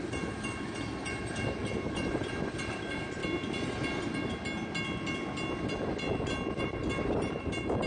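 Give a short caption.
Two WCH mechanical crossing bells ringing with a fast, even strike over the rumble and clatter of freight cars rolling past.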